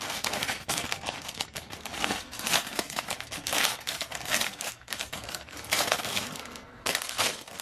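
Clear plastic poly bag crinkling irregularly as hands handle it and pull a folded T-shirt out of it.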